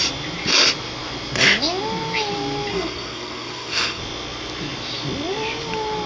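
A cat yowling at another cat in two long, drawn-out calls, each rising, holding and then sliding down: an annoyed warning. A short, loud hiss-like burst comes about a second in, just before the first call.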